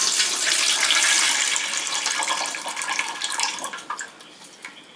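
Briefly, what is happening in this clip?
Fermented cucumber brine pouring out of upside-down glass jars through perforated straining lids into an enamel pot: two strong gushes, with quieter trickling and dripping between and after them. A few sharp knocks come in between the gushes.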